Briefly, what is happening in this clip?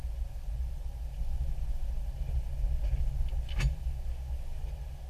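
Off-road 4x4 driving slowly along a dirt trail, heard from inside the cab: a steady low engine and road rumble, with one sharp click late on.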